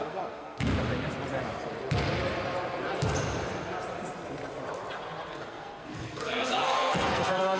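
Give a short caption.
Players' voices talking and calling out across a large gym hall, with a basketball bouncing now and then on the wooden court.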